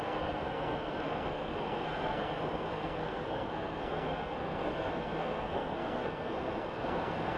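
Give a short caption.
Honda ST1300's V4 engine droning steadily under a constant rush of wind and road noise on the moving motorcycle.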